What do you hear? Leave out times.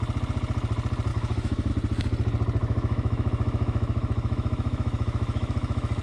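A Honda TRX400X sport quad's single-cylinder four-stroke engine idling steadily.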